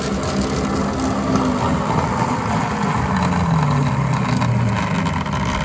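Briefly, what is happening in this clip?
009 narrow-gauge model trains running on layout track, their small electric motors whining.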